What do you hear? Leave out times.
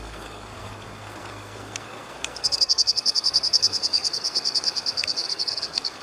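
Steady rush of open river water with a faint low rumble.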